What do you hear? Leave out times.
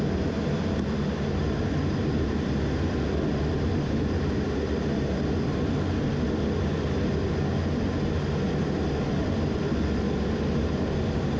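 Steady jet-engine roar from an EA-18G Growler's twin General Electric F414 turbofans at low power while taxiing, heard from inside the cockpit.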